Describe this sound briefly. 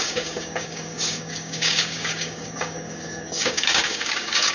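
Crinkling and tearing of a plastic stuffing-mix pouch being handled and opened, in irregular rustles. Scattered kitchen clicks and clatters follow.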